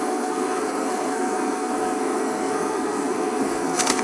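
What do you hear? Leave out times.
Steady mechanical hum and hiss.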